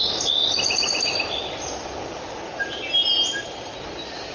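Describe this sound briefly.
Small birds chirping in two spells of quick, high repeated notes over a steady low background noise.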